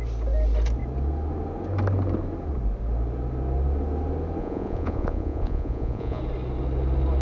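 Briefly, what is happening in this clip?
Car engine and road noise heard from inside the cabin as the car pulls away and accelerates.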